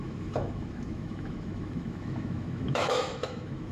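Aluminium pot lid handled over a pan of simmering sambar, with a faint click about half a second in and a loud metallic clatter about three seconds in as the lid is set down, over a steady low background hiss.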